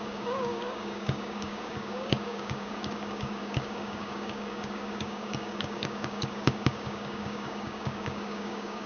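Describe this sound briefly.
Slime being poked and squished in a plastic container, the lid pulled off first: scattered small clicks and pops from the plastic and the slime, over a steady background hum.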